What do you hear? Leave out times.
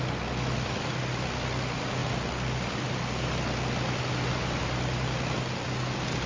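Avro Lancaster bomber's Rolls-Royce Merlin V12 engines idling on the ground, a steady deep drone with a strong low hum.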